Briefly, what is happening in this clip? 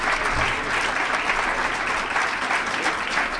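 Audience applauding.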